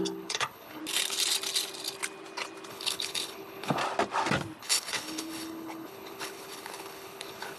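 Printed paper liner crinkling and rustling as it is fitted into a stainless steel bento box with fried rice, then a few sharp clicks and knocks against the box.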